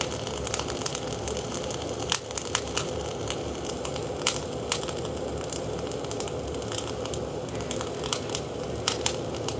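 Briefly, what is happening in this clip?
Gas-shielded flux-cored welding arc, Bohler Diamond Spark 52 RC wire at 22.5 volts, crackling steadily with frequent sharp spatter pops as a fill pass is laid in a beveled steel joint.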